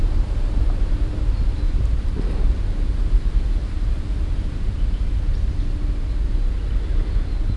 roder, wind in the bushes
At a cow meadow. A group of trees and bushes moving in the fresh late summer evening wind coming from the nearby valley.. The silent, windy atmosphere with sounds of the leaves, different kind of birds and finally some crows that fly by.
Roder, Wind in den Büschen
Auf einer Kuhweide. Eine Gruppe von Bäumen und Büschen bewegen sich im frischen sommerlichen Spätabend, der aus dem nahen Tal kommt. Die stille windige Atmosphäre mit Geräuschen von Blättern, verschiedenen Arten von Vögeln und schließlich einige Krähen die vorbeifliegen.
Roder, vent dans les arbres
Sur une prairie à vaches. Un groupe d’arbres et de buissons bougent dans le vent frais d’un soir d’été venant de la vallée proche en fin de saison. L’ambiance silencieuse et venteuse avec le bruit des feuilles, différents oiseaux et, à la fin, des corbeaux qui passent.
Luxembourg